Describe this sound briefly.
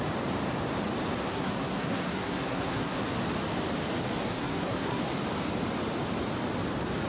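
Sea surf breaking continuously onto a sandy beach: a steady, unbroken rush of waves, about 1.2 to 1.5 metres high.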